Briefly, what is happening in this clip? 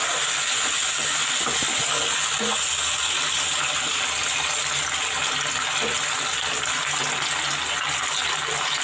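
Chopped tomatoes sizzling in hot oil in a non-stick kadhai.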